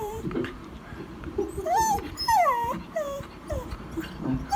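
A dog whining in a run of short, high whimpers, about five in a row, some rising and then falling in pitch: the dog is asking its owner to come to bed.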